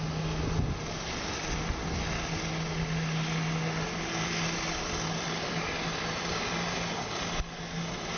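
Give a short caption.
Water jetpack in use: the personal watercraft's engine runs steadily, pumping water up the hose, with the hiss of the water jets and spray and wind buffeting the microphone.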